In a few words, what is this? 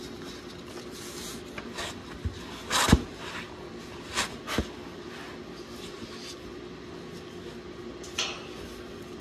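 oil filter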